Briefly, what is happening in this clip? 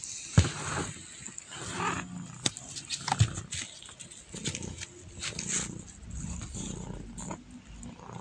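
Dry hay and grass rustling with scattered clicks and knocks, broken now and then by short animal calls.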